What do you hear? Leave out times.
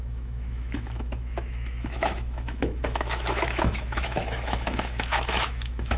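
Foil trading-card pack wrappers being torn open and crinkled.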